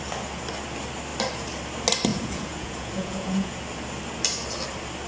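A few light, sharp clicks of a metal fork against the pot as boiled lasagna noodles are prodded to check they are soft, over a steady low hum.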